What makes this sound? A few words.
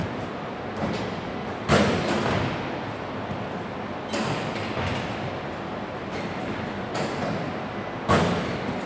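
basketball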